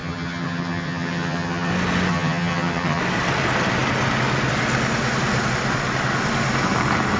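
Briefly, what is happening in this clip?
Engine and tyre noise inside a moving car, the engine note rising and falling as it drives.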